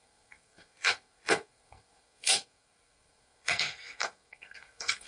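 Short sharp clicks and knocks from handling a smartphone and its charging cable on a tabletop: three separate clicks, then a quicker cluster of lighter clicks and taps.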